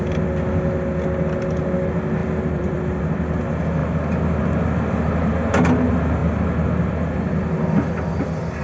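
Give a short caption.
Tata Hitachi hydraulic excavator's diesel engine running steadily under digging load, with a whining tone that comes and goes as the arm works. The bucket scrapes through soil and rock, with a few sharp knocks.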